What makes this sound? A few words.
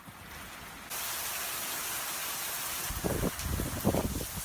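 rain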